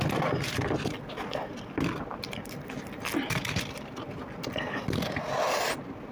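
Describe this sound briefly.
Close-up biting and chewing of batter-fried chilli fritters (mirchi pakoda), a steady run of small crunches and mouth sounds.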